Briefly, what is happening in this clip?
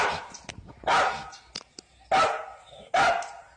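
A dog barking over and over, in quick runs of loud barks separated by short pauses.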